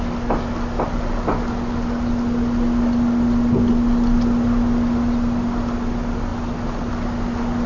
Port Hardy, BC, Canada - What Happens At The End Of The World
closer of Coast Guardian and airport for seaplane/ raining and desert day/
Recording with love